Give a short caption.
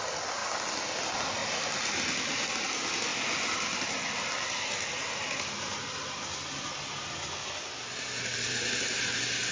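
Greenmax N-gauge Kintetsu 12410 series model train running on plastic track: a steady rolling whirr of its motor and wheels.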